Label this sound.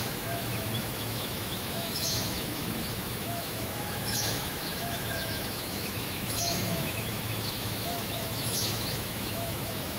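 thread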